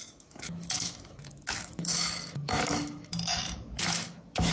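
Handfuls of whole spices (seeds, cardamom pods, cloves and cinnamon pieces) dropped into a dry non-stick pan, clattering and rattling on the metal in a series of separate pours, the loudest near the end.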